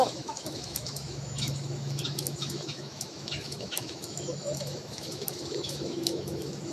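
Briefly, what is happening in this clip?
Backyard hens clucking quietly while feeding, a faint low murmur, with scattered faint ticks.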